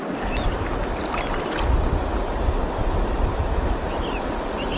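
Steady rush of river water, with a low rumble underneath from about half a second in and a few short faint chirps near the end.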